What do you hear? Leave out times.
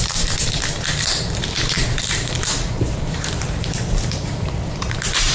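Trading-card pack wrappers crinkling and tearing as packs are opened and cards are handled.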